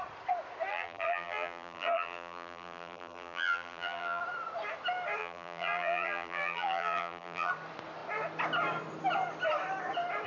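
A pack of rabbit hounds baying in many overlapping voices as they run a rabbit's trail, with a short lull about two seconds in.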